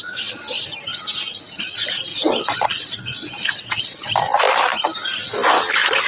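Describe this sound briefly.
Soft red dirt crumbling in hands into a tub of water.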